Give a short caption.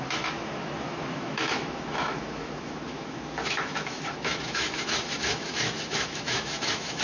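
Cooked carrot being grated on a stainless-steel box grater.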